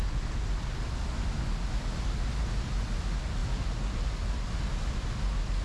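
Strong wind buffeting the microphone on the deck of a moving ferry, a steady deep rumble with no breaks.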